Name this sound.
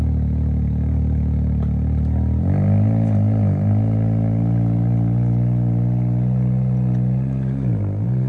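UTV engine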